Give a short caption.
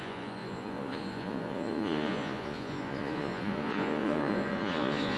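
Jet airliner flying low overhead, its engines making a steady rushing noise with a faint steady whine.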